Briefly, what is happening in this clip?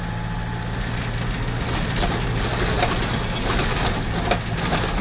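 Vehicle engine running steadily under road noise.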